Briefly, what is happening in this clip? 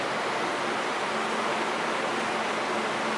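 Steady, even rushing noise with a faint low hum running under it: the ambient noise of an underground railway station platform.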